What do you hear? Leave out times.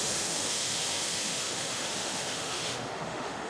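Volcano the Blast Coaster's volcano-top fire effect firing.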